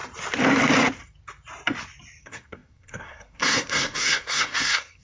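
Cordless drill-driver running in short bursts as it backs screws out of a wooden work table: one burst about half a second in, then a quick series of whining pulses near the end.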